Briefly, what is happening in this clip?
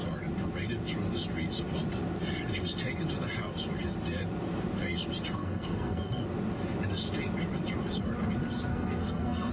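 Steady road and tyre noise inside the cabin of a 2011 VW Tiguan SEL cruising at highway speed. It runs on 18-inch wheels with 50-series tyres, which the owner believes make it noisier than smaller wheels with taller sidewalls would.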